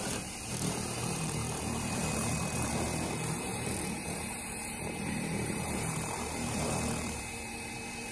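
Pressure washer running, its turbo nozzle spraying water onto a car's body. A steady low hum from the pump comes in about half a second in and eases near the end, over the hiss of the spray.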